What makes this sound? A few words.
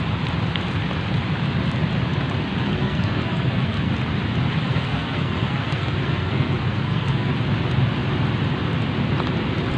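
ambient noise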